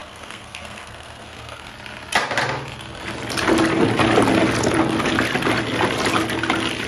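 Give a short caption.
Hollow plastic play balls rattling and clattering against each other as a hand rummages through a bucketful of them.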